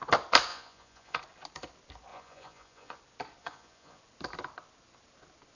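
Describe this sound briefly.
Tech Deck fingerboard clacking and tapping against the tabletop and a plastic box as fingers work it: scattered sharp clicks.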